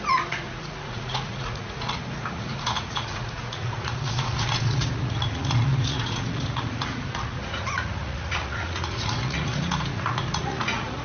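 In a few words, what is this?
dog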